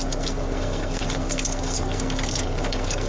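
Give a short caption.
Close-up mouth sounds of someone eating crab meat: soft scattered clicks and smacks of chewing, over a steady low hum in the car.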